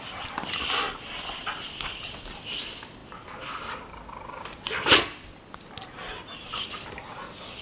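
Two Weimaraners play-fighting on a bed: scuffling against the bedding and breathy dog noises, with one sudden loud, sharp sound about four and a half seconds in.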